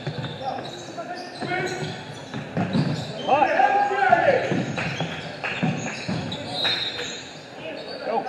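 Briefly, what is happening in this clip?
Basketball bouncing on a hardwood gym floor during play.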